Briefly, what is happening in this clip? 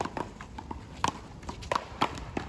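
Sharp, hollow knocks of a one-wall paddleball rally.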